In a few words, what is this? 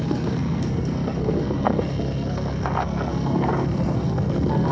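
motorcycle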